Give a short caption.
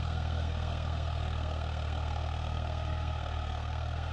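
Al-Ghazi tractor's diesel engine running steadily under load while pulling a suhaga (levelling plank) over ploughed soil. The drone fades gradually as the tractor moves away.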